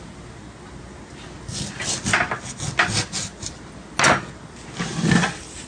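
A lemon handled with a kitchen knife on a tabletop: light knocks and scrapes as it is cut, one sharp knock of the knife on the table about four seconds in, then a short squelchy rustle as the lemon is squeezed.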